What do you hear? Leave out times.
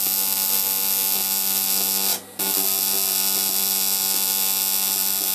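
AC TIG welding arc on aluminium alloy, a steady electrical buzz with many stacked tones.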